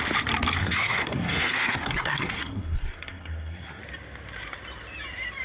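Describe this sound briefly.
Seawater rushing and churning over a camera held at the surface, over the steady low drone of a fishing trawler's engine.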